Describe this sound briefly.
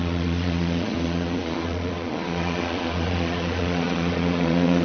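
Steady low mechanical hum of a running motor or engine, dipping briefly a few times.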